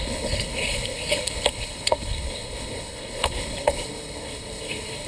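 Mountain bike rolling down a rough dirt singletrack: a low, quiet rumble from the tyres and wind, broken by about four sharp clicks and rattles from the bike as it goes over bumps.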